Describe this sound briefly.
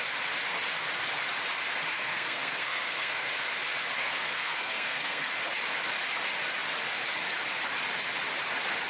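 Heavy hail falling with rain, hailstones hitting the ground and surroundings in a dense, steady clatter that never lets up.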